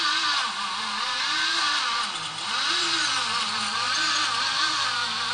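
Power tool spinning a buffing wheel against the aluminium cylinder head's exhaust port face, cleaning the gasket surface. Its whine sags and recovers over and over as the load on the wheel changes.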